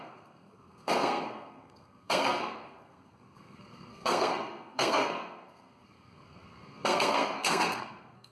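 Thompson submachine gun (Tommy gun) with a drum magazine firing .45 ACP rounds as about eight single shots at an uneven pace, each bang ringing out in the echo of an indoor concrete range lane.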